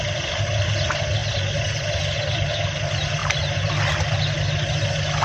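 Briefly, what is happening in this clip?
Steady rural outdoor background: a low, even hum under a wash of insect and bird sounds.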